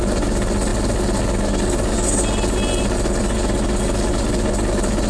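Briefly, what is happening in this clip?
Engine idling steadily: a constant low hum that holds one pitch throughout.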